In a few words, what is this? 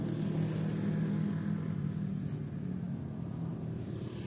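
engine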